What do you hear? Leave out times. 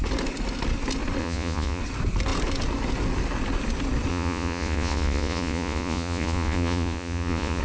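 On-One Scandal hardtail mountain bike riding down a dirt and loose-stone trail: a steady rumble and crunch of the tyres on the ground, with frequent sharp clicks and rattles from the bike.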